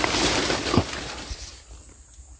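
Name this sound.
footsteps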